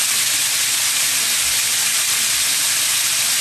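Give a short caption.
Breaded chicken tenders deep-frying in hot oil in a stainless steel pan: a steady sizzle.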